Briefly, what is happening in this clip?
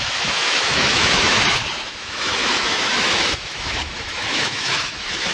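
Heavy rain falling in a downpour.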